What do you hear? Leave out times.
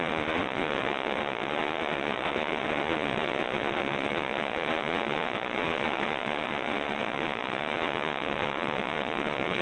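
Steady, even rushing noise picked up by an outdoor nest-cam microphone above the sea, unchanging throughout.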